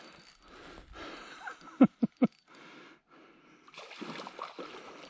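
A hooked carp splashing and thrashing at the water's surface as it is played in on a rod and reel, loudest from about four seconds in. Three sharp knocks come close together about two seconds in.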